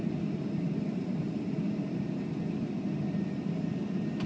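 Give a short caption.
Boeing 737-500's CFM56 turbofan engines heard from inside the cabin over the wing.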